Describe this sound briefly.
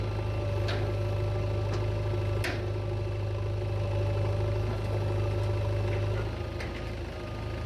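Heavy diesel machinery running with a steady low hum, with scattered metallic clanks and rattles on top.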